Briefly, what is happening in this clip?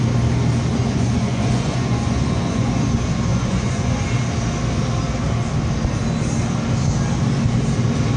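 Refrigerated display case running: a steady low mechanical hum from its cooling fans and compressor.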